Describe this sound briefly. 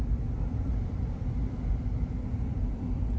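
Steady low rumble of engine and road noise inside the cabin of a Toyota Land Cruiser 80 Series (FZJ80) with its 4.5-litre 1FZ-FE inline six, cruising at an even pace.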